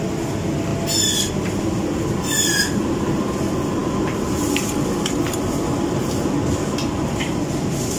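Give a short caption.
Shopping cart wheels rolling and rumbling over a tiled supermarket floor.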